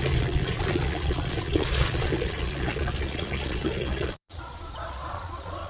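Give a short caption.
A rooster crowing faintly, one drawn-out falling call late on, with a few fainter bird calls earlier.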